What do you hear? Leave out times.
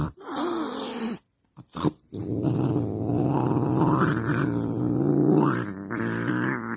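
Domestic cat growling in long, low, drawn-out growls that slowly rise and fall in pitch, broken by a couple of short gaps: an angry cat.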